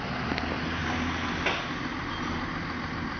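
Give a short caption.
John Deere tractor's diesel engine working hard while pushing up grass on a silage clamp, its revs rising and falling.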